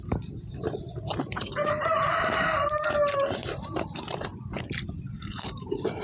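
A rooster crowing once: a single long call of about two seconds, starting about one and a half seconds in. Close chewing clicks from eating, and a steady high insect drone, run underneath.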